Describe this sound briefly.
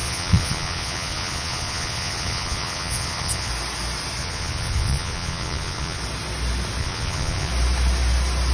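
Diced onions and green chilies sizzling in oil in a steel pan, a steady hiss.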